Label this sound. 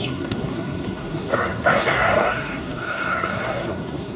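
rooster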